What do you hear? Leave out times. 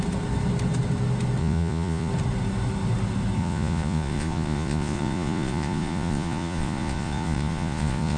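Cabin noise of a Boeing 757-200 taxiing after landing: the jet engines running at idle as a steady hum.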